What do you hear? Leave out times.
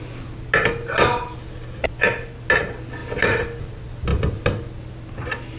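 A steel wrench clinking and clicking against brass pipe fittings as they are tightened on a paint-tank pressure regulator: a dozen or so separate metallic clicks and knocks.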